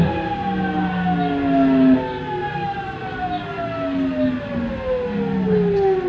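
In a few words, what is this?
electric train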